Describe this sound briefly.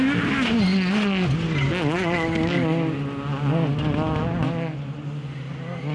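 Peugeot 208 rally car's engine at high revs.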